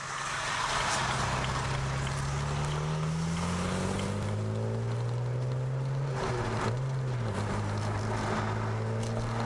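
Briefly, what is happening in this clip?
BMW 335i's twin-turbo N54 straight-six through an Eisenmann race exhaust, heard from inside the car while driving.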